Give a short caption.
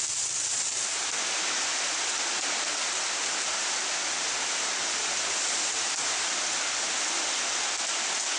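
Steady rain falling and pattering on a wooden deck, railing and gas grill, with scattered sharp drips.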